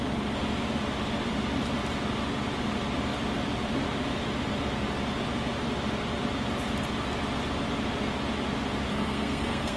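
Steady rushing hum of a commercial kitchen's ventilation fan, with one short click near the end.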